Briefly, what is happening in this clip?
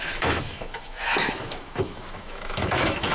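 A few sharp knocks and clunks, irregularly spaced, with brief faint talk in between.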